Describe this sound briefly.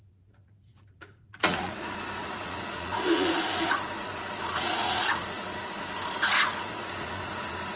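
Milling machine running with a steady motor hum as it cuts the faces of small metal bearing caps.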